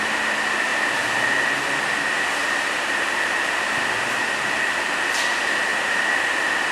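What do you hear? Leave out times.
Steady hiss with a constant high-pitched whine, under a faint murmur of voices, with a few light clicks.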